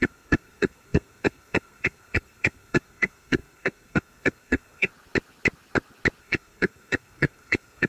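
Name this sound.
ticking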